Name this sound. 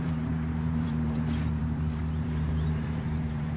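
machine hum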